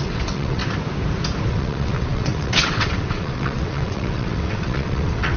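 Electrical wire and fish tape being fed down through a wall cavity: scattered small scrapes and clicks, with one sharper knock about two and a half seconds in, over a steady low rumble.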